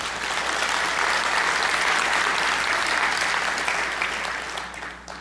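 Audience applauding, a steady clapping that fades away near the end.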